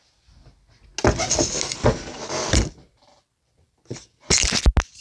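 Rustling and shuffling close to the microphone as a person moves into place and sits down, with a few knocks, then a quick cluster of sharp clicks and knocks near the end.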